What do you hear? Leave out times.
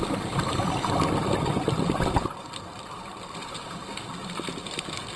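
Underwater breathing through a scuba regulator.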